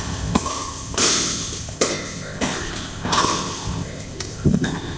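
Pickleball paddles striking a hard plastic pickleball back and forth in a rally: sharp pocks with a short echo, about eight of them at an uneven pace of one every half second to a second, over a steady low rumble.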